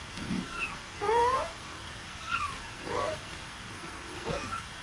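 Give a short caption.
Kitten mewing.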